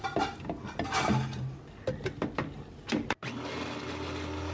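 Clicks and knocks of a plastic blender jar and lid being handled. About three seconds in, a steady motor hum starts: a Nutribaby+ baby-food maker blending steamed spinach.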